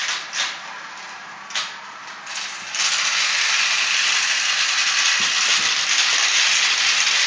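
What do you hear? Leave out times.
Marbles rolling and rattling down a plastic marble run's tracks and spiral chutes.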